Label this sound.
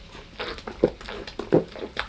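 swallowing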